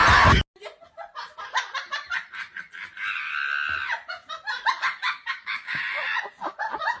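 A person laughing over and over in quick, short ha-has, after a loud sound that cuts off just under half a second in.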